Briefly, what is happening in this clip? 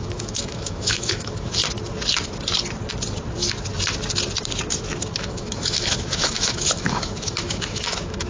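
Expanded-polystyrene cup moulds being cracked and peeled off set concrete castings.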